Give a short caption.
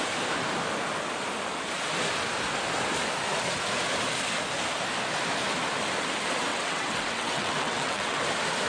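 Sea surf: small waves breaking and washing up a sandy beach in a steady, continuous wash of noise.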